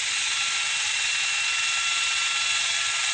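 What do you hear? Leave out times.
Underwater sound of a passing sailboat's engine and propeller picked up by a hydrophone: a steady mechanical whine of several fixed tones over a hiss, slowly growing louder.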